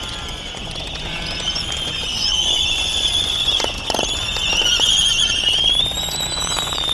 United States Minor Outlying Islands - Laysan albatross dance soundscape ...
Laysan albatross dance soundscape ... Sand Island ... Midway Atoll ... laysan calls and bill clapperings ... background noise from buggies ... open lavalier mics ... warm ... slightly blustery morning ...